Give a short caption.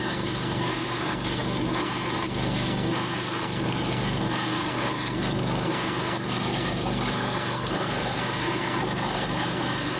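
High-pressure sewer jetter (350 bar, 21 litres per minute) running flat out: a steady engine-and-pump drone under the hiss of water jetting from a 1/4" sewer nozzle through the pipe.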